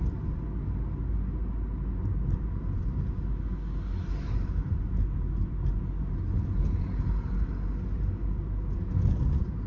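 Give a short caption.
Opel Astra H driving, with a steady low rumble of engine and road noise.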